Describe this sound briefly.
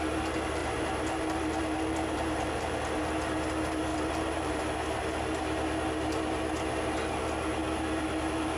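Small Chinese mini lathe running with its chuck spinning at a constant speed, giving a steady motor hum with a held whine and a few faint ticks.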